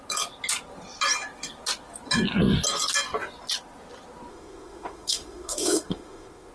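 A man eating stewed pork: the spoon and fork click and scrape on a ceramic plate, with chewing and mouth sounds picked up close by a clip-on microphone. A run of short clicks comes first, then a pause and a few more clicks as he takes a spoonful.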